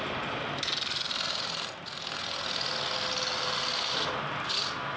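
Metal-spinning lathe turning an aluminium pot while a hand-held tool presses and rubs against the spinning metal: a steady scraping hiss that brightens about a second in and dips briefly about two seconds in.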